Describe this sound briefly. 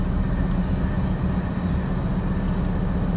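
Boat motor running steadily under way, a low even drone.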